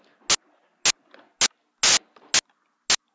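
Rubber loom bands and a plastic hook snapping and clicking against the pins of a Rainbow Loom as the bands are hooked forward. The clicks are sharp and come in a regular series of about eight, roughly two a second.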